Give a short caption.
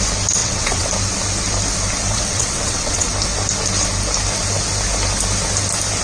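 Onion bhajiya batter deep-frying in hot oil in a kadhai: a steady frying hiss with scattered crackles and pops.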